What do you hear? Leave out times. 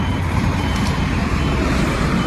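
Steady street noise of road traffic going by, with a deep rumble throughout.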